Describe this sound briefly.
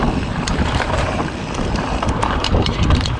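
Wind buffeting the microphone over the rumble of mountain bike tyres rolling on a dirt trail, with scattered sharp clicks and rattles from the bike jolting over bumps.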